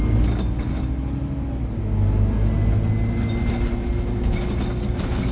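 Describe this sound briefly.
Scania N230UD double-decker bus running, heard from the upper deck.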